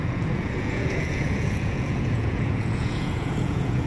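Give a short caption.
Steady road traffic noise from passing cars, auto-rickshaws and motorcycles: an even rush of engines and tyres.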